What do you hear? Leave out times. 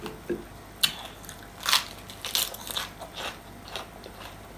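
Close-up eating sounds: a person biting and chewing crisp fish-sauce fried chicken wings.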